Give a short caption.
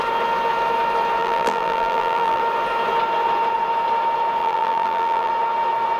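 Milling machine spindle motor running at speed with a steady whine while a 3 mm drill bores through the bearing blocks.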